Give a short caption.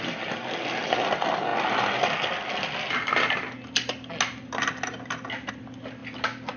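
Motorized Trackmaster toy train running along plastic track with a steady whirring rattle.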